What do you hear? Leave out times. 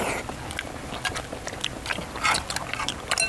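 Close-miked eating sounds of several people chewing chicken curry and bread.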